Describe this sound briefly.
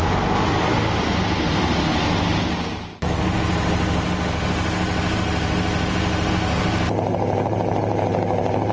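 Twin-turbocharged 572-cubic-inch Chrysler Hemi V8 in a 1968 Dodge Charger running as the car is driven on the street: a steady rumble, with the pitch rising and falling with the revs several times.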